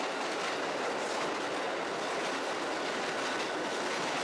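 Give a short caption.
New York City subway train on the 6 line, heard from inside the car, running loud and steady through the tunnel after pulling out of the station. The wheels and car give a dense rumble with scattered clicks over the rails.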